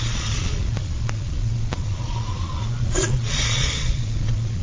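A man breathing out hard through his nose twice, once at the start and again about three and a half seconds in. Under it runs a steady low hum, with a few faint clicks.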